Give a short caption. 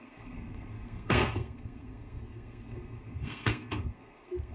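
Knocks and clanks of an oven being handled.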